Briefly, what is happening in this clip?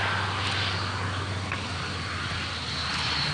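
Beech Model 17 Staggerwing's radial engine and propeller running steadily as the biplane flies low past.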